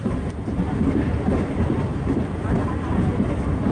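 Wheels of a moving passenger train clattering over rail joints and points, heard close from a coach doorway: a running series of wheel knocks over a steady rumble.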